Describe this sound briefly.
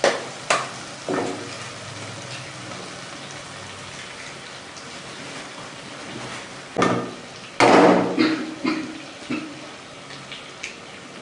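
Eggs cracked one by one against the rim of a kadhai.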